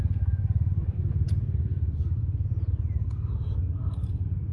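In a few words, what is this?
engine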